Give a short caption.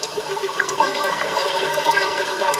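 Scuba diver breathing through a regulator underwater.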